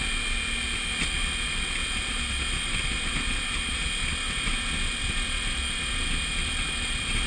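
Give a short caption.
Suzuki V-Strom DL1000's V-twin engine running steadily at cruising speed, with wind rumbling heavily on the bike-mounted camera's microphone.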